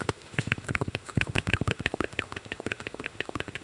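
Rapid, irregular crackling and rustling close to the microphone as a polyester football shirt is scrunched and handled.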